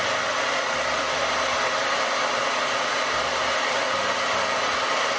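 Handheld hair dryer running steadily on high, blowing on a wet cat's fur to dry it after a bath.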